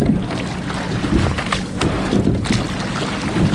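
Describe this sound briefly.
Rowing boat under way.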